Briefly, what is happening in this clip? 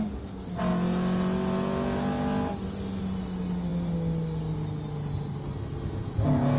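Toyota AE86 Trueno's swapped-in 3S-GE BEAMS four-cylinder engine, heard from inside the cabin while driving. The engine note rises under acceleration and drops back at gear changes.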